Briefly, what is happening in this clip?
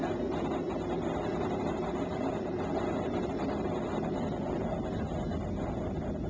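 Boeing jet airliner taxiing, heard from inside the cabin: the steady rumble and hiss of the jet engines at low taxi power, with faint high whines.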